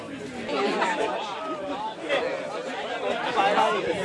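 Several people talking, indistinct chatter with no clear single voice.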